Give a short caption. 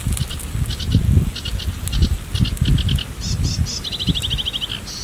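Small birds chirping and giving rapid trills over and over, with an irregular low rumble underneath.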